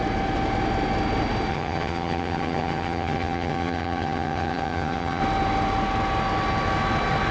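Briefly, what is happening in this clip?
Helicopter in steady cruising flight heard from inside the cabin: a dense, even engine-and-rotor noise with several steady whining tones over it, unchanging throughout.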